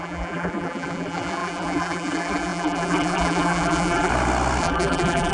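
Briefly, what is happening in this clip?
Single-engine floatplane's piston engine and propeller running steadily.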